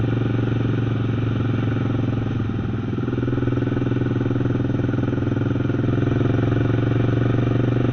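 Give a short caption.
ATV engine running steadily at light cruising throttle.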